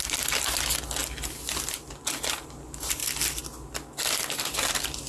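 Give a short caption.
Zip-top plastic bag crinkling irregularly as a hand rummages in it and draws out jewelry.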